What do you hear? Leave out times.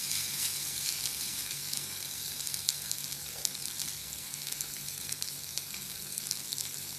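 Kingfish steak sizzling in olive oil on a hot ridged grill pan.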